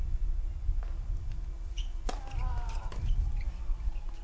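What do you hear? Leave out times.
Tennis rally on a clay court: a tennis ball struck by rackets several times.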